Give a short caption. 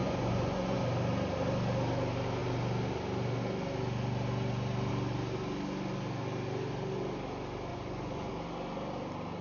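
Predator 9500 inverter generator engine running at a steady speed.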